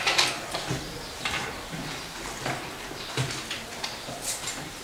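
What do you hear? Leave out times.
Knife and fork tapping and scraping on a small plate as toy food is cut, many light irregular clicks.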